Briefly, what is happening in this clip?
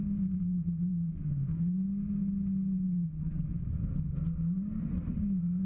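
Rally car engine running hard at stage speed.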